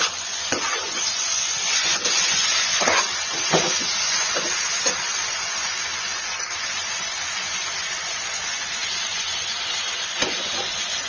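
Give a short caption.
Masala-coated paneer, onion and capsicum sizzling in oil in a kadhai, with a steady hiss, while a perforated steel spatula stirs and scrapes against the pan in irregular strokes.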